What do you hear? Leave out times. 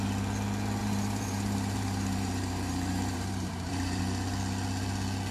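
Caterpillar D6R XL bulldozer's diesel engine working, its pitch rising and falling repeatedly as load and throttle change.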